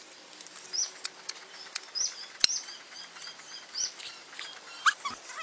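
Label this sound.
bird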